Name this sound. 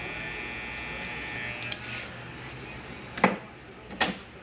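hair clipper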